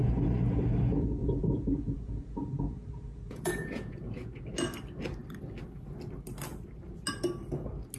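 Dishes and cutlery clinking at a dining table: a few sharp, separate clinks from about three and a half seconds in. Before that, a low, dense noise stops about a second in.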